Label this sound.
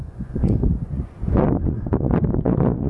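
wind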